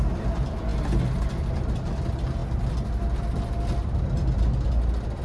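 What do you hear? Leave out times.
Scania coach running: a steady, loud low rumble of engine and road noise.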